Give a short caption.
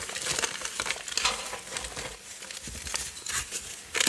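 Purple gym chalk discs topped with cornstarch being crushed by hand: dense, continuous crunching and crackling as the chalk breaks into chunks and crumbles into powder.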